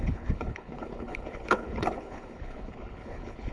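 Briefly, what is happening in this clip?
Wind buffeting an action camera's microphone over the rumble and rattle of a mountain bike rolling down a rocky dirt trail. A few sharp knocks stand out.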